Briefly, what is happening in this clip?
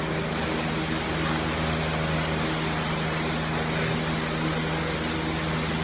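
A steady low hum with several even tones over a constant hiss, like a running ventilation or air-conditioning unit.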